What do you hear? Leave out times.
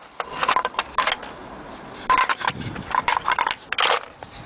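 Old hand tools and wooden-cased sharpening stones being handled in a metal tool tray, with clattering knocks and scrapes of wood and metal. These come in short clusters.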